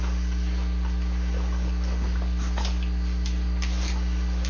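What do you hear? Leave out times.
Steady electrical mains hum.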